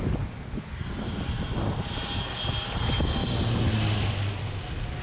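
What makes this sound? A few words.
propeller aircraft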